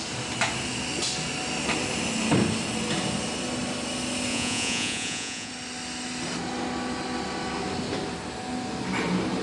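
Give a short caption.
Plastic injection moulding machine with a robotic label-placing arm, running with a steady hum and repeated metallic knocks and clanks as the mould and arm cycle.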